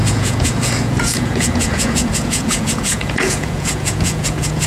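Small ink-loaded sponge dabbed on a paper postcard in quick soft taps, about four a second, with one sharper tap about three and a half seconds in.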